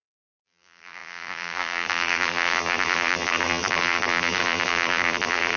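Audience applauding: silent for about a second, then the clapping swells over the next two seconds and holds steady.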